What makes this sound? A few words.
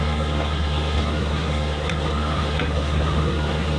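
reversing alarm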